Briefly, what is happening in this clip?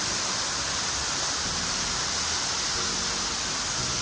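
Shallow mountain river rushing steadily over rocks, heard close to the water surface.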